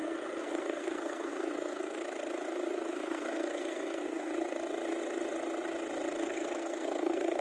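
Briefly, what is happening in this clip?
Helicopter's turbine engine and rotor running steadily, a constant mechanical drone with a steady tone and higher whine above it.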